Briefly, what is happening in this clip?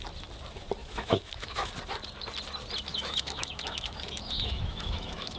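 Weimaraner dogs moving about on a driveway and lawn: scattered small clicks and rustles.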